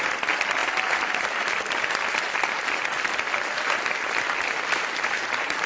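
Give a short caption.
A theatre audience applauding steadily, many hands clapping together without a break.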